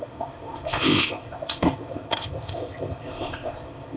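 Paper rustling and rubbing as small torn pieces of paper are handled and pressed down by hand onto a paper library pocket, with a louder rustle about a second in and a couple of sharp small clicks just after.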